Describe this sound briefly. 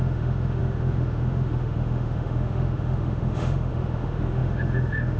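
Suzuki Bandit motorcycle's inline-four engine with an Ixil aftermarket exhaust.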